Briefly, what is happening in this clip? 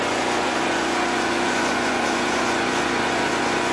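Small single-cylinder gasoline engine of a 50-ton hydraulic log splitter running steadily. Its note changes as the hydraulic pump takes load.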